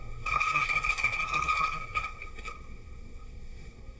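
Treadle spinning wheel plying yarn: the flyer and bobbin whirring with a steady high whine over a fast rattle. The whir lasts about two seconds and then dies away as the wheel stops, with a couple of light clicks.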